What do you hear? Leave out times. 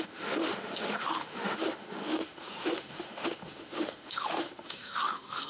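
A person chewing a mouthful of shaved and crushed ice.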